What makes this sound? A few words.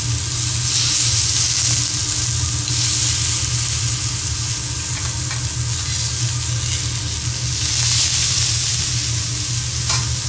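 griddle sizzle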